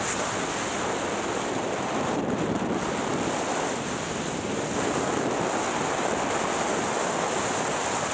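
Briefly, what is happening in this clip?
Skis hissing and scraping over groomed snow on a steady downhill run, mixed with wind rushing over the microphone.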